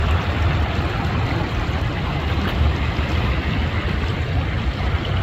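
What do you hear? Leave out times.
Shallow river running over a stony bed and small riffles: a steady rush and babble of water.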